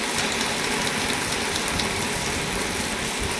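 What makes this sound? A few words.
applause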